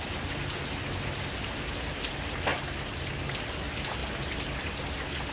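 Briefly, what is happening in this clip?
Steady rain falling.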